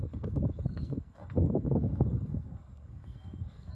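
Wind buffeting the microphone in uneven gusts, strongest about halfway through.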